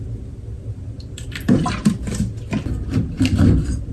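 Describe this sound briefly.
Plastic seasoning bottles handled on a kitchen counter: a few knocks and clicks.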